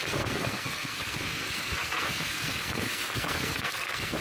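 Strong wind buffeting the phone's microphone in uneven gusts, a rough rumbling rush.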